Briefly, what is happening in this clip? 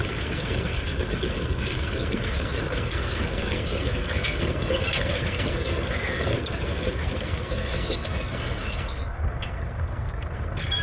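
Construction site ambience.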